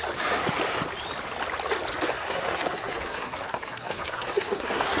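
Water sloshing and splashing irregularly as wild boar wade and root for water plants in a shallow forest pond.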